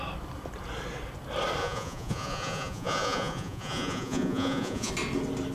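A man breathing heavily close to the microphone, one breath about every second and a half.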